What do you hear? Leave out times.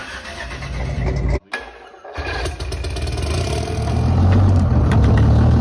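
A string of cut-together engine clips.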